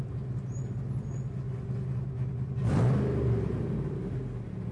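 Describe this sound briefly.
Factory Five Cobra roadster's V8 exhaust burbling at low speed in a concrete parking garage.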